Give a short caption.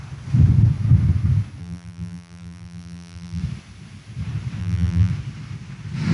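Low, muffled rumbling and shuffling in uneven patches.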